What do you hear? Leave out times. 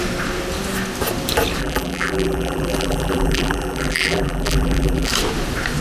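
A pastry brush dipped in a small glass of beaten egg and brushed onto dough, giving scattered sharp clinks of the brush against the glass.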